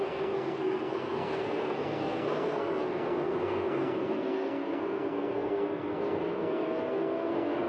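A pack of short-track race trucks running at race speed around an asphalt oval: a loud, steady drone of many engines together, their tones rising and falling slightly as trucks pass.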